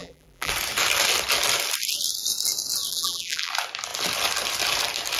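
Thick plastic bag crinkling and crunching as hands work to tear it open, starting under half a second in after a brief hush.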